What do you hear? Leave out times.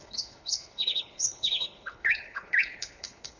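Nightingale singing.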